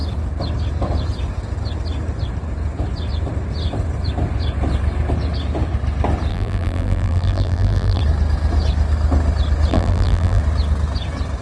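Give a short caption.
IMT 558 tractor's diesel engine pulling a three-furrow plough, a steady low drone that eases off and swells again as the tractor works along the field. Short high chirps are scattered over it.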